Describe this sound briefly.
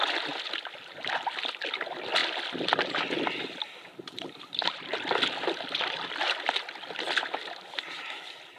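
Paddle strokes in lake water from a small paddled boat: repeated splashing and dripping.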